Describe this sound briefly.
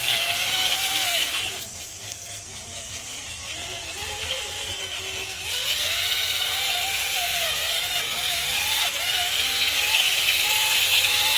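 Electric motors and gearing of radio-controlled scale crawler trucks whining, the pitch rising and falling with the throttle.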